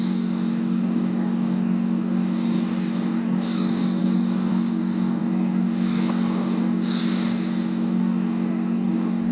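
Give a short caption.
A steady low electrical hum, several even tones held without change, over a faint hiss.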